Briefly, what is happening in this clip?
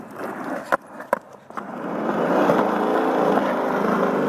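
Small hard wheels rolling over a concrete skatepark, from a kick scooter ridden alongside a follow camera.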